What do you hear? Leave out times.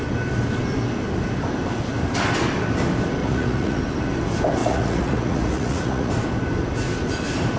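Double-stack intermodal freight train rolling past: a steady rumble of steel wheels on rail with a faint high whine.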